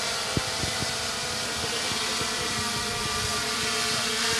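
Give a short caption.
Multirotor drone flying overhead: its propellers give a steady whine in several tones that waver slightly in pitch, growing gradually louder as it comes nearer.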